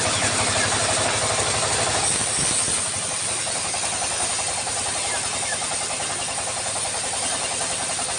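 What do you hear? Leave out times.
The engine driving a band sawmill runs steadily with a fast, even pulsing beat, alongside the steady hiss of the running saw.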